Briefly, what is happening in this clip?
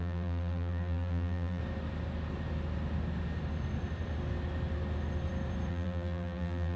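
Marine diesel engines of a tugboat and a small cargo ship running steadily under way.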